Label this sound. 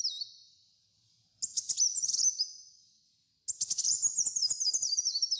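sunbird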